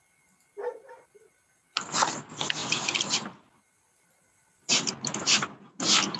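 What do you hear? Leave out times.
Stray background noise picked up by a video-call participant's unmuted microphone.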